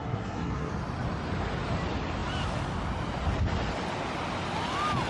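Wind buffeting the microphone over small waves lapping on a sandy shore, with a single low thump about three and a half seconds in.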